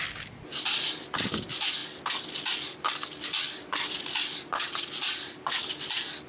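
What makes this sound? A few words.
coffee beans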